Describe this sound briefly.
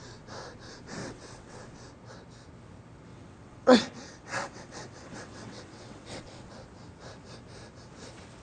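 A man gasping and groaning in pain in short, separate breaths.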